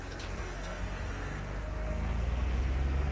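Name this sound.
car engine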